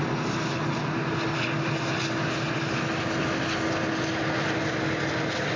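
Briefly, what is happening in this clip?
Santa Fe freight train rolling past: steady wheel-on-rail clatter under the drone of its diesel locomotives.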